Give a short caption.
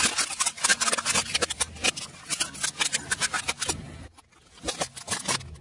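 Car tyre rolling over objects and crushing them: a quick run of snaps, cracks and crunches as green beans, plastic cups of coloured liquid and an orange plastic toy break under the wheel, over a low engine hum.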